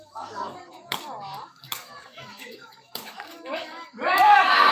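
A few sharp smacks of a sepak takraw ball being kicked during a rally, then about four seconds in spectators burst into loud shouting and cheering.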